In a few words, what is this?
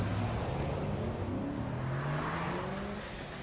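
car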